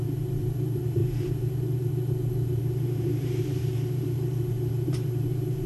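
Steady low electrical hum with faint background hiss, and a single faint click about five seconds in.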